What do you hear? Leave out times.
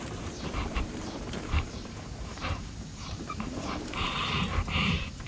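Close handling and rummaging noises: scattered sharp clicks and knocks with short bursts of rustling.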